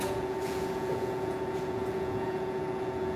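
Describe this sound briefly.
Steady machine hum holding two constant tones, one low and one higher, over an even hiss.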